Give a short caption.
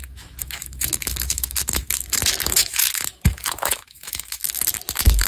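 Cellophane and plastic candy wrappers crinkling and crackling as sweets are unwrapped by hand, in a continuous run of sharp crackles.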